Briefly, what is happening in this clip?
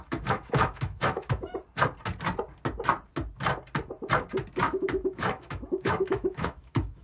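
Domestic hens in a nesting box clucking in quick runs of short notes, broken by brief pauses.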